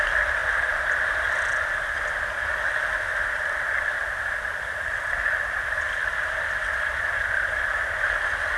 Royal National Park, NSW, Australia - (Spring) Inside The Entrance To Marley Lagoon
A very quiet underwater soundscape at the beginning of Marley Lagoon, I'm sure I would get a lot more sounds if I was able to get deeper into the lagoon. I recorded in this spot nearly a year ago and the sounds are very similar.
Two JrF hydrophones (d-series) into a Tascam DR-680
Wollongong NSW, Australia, September 2014